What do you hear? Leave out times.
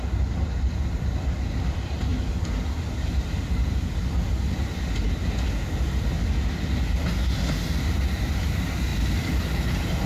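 Polish Ol49-class 2-6-2 steam locomotive hauling a passenger train, its rumble growing steadily louder as it draws near, with scattered sharp clicks from the wheels on the track.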